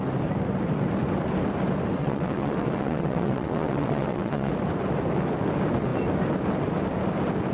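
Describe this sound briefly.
A boat's motor running at a steady, unchanging pitch under way, with wind buffeting the microphone.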